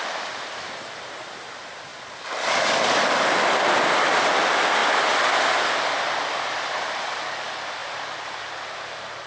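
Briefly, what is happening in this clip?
Ocean surf breaking on a sandy beach.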